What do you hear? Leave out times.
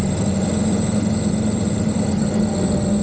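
Indian Scout motorcycle's V-twin engine running at a steady cruising speed, its note holding even with no changes of throttle.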